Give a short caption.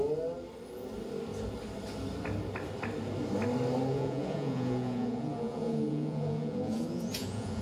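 A sound piece made from the savanna, played over room speakers.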